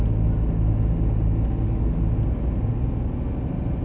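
Truck's diesel engine running, heard from inside the cab: a steady low drone as the truck rolls slowly, easing off a little about two-thirds of the way in.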